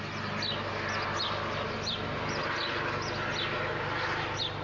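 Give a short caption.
Police helicopter, a Eurocopter EC145, flying overhead with a steady rotor and turbine drone that grows a little louder as it comes over.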